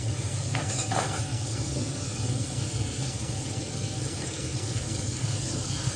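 Steady rushing noise, like wind or running water, with a couple of faint clicks about a second in; it cuts off suddenly near the end.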